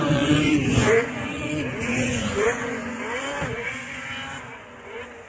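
Snowcross snowmobile engines revving up and down as the sleds ride through a set of jumps. The pitch rises and falls repeatedly, and the sound fades toward the end.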